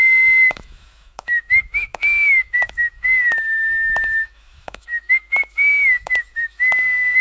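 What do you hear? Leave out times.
A whistled tune in four short phrases, each a quick rise and fall that settles on a held note.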